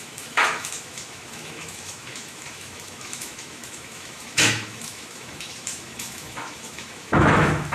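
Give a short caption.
Banana fritters deep-frying in hot oil, a steady fine crackling sizzle. It is broken by a few sharp knocks or clatters.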